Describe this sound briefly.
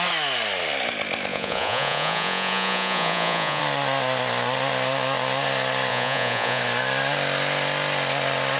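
Chainsaw cutting through a bundle of firewood logs held in a sawbuck.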